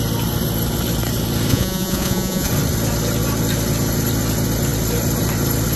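Portable fire-sport pump's engine running steadily at idle, a constant low hum.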